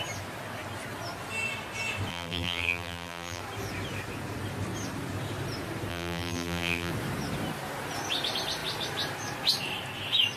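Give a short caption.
Small birds chirping and calling repeatedly, in short high chirps and warbles, over a steady outdoor background.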